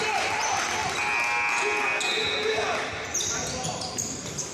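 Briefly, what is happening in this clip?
Echoing sounds of a basketball game on a hardwood gym floor: the ball bouncing repeatedly amid players' and spectators' voices.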